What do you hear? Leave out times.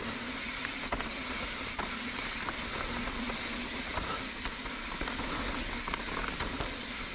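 Mountain bike ridden fast down a dirt jump trail: steady wind rush with a deep rumble on the GoPro's microphone, tyres on dirt, and frequent knocks and rattles from the bike over the bumps.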